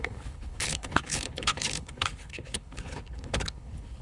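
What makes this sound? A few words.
parking brake lever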